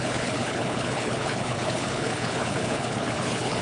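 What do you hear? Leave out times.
Steady low engine hum under a broad rushing noise, consistent throughout: a tall ship's auxiliary engine running as it comes alongside to dock.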